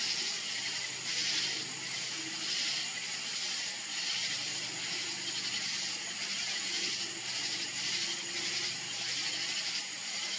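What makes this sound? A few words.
ambient hiss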